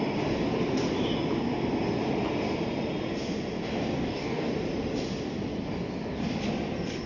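Passenger rail coach rolling slowly on the rails, a steady rumble with a few sharp wheel clicks, growing a little quieter near the end as it moves away.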